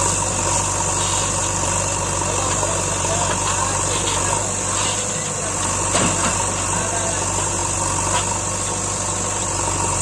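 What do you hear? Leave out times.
Diesel engines of a Mahindra 575 DI tractor and a JCB backhoe loader running steadily at low revs.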